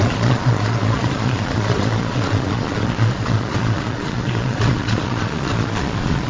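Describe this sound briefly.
Busy railway-station concourse ambience: a steady low hum under indistinct background crowd noise.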